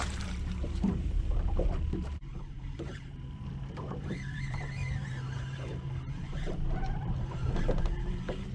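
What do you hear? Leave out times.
Sounds aboard a small fishing boat on calm open water: water lapping at the hull and short knocks of handling over a steady low hum.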